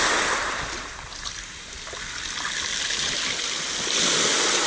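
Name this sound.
sea waves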